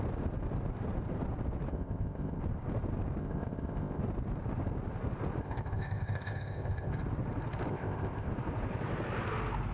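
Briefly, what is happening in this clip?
Wind rushing over a motorcycle-mounted camera's microphone at riding speed, with the motorcycle's engine and road noise underneath.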